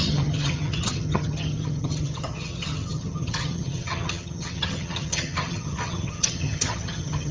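Eating sounds: irregular small clicks and smacks from chewing, and chopsticks tapping a porcelain rice bowl, over a low steady hum that fades near the end.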